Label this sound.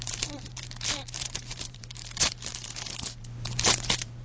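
plastic wrapper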